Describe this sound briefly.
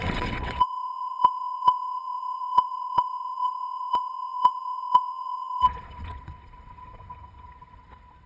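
Sea surf washing around a swimmer.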